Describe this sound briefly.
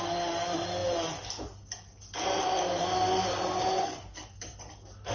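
Hand-held stick blender running in the jug in several bursts with short pauses between, blitzing chopped fresh tomatoes, onion, pepper and coriander into a chunky salsa.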